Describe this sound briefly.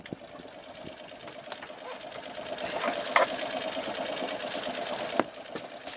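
Spinning fishing reel being cranked in a steady mechanical whirr as a hooked fish is reeled in on a bent rod.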